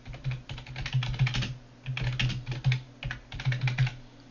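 Typing on a computer keyboard: a quick run of keystrokes, a few words' worth, with a brief pause about two seconds in.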